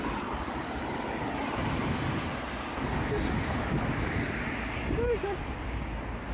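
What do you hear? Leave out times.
Road traffic going past.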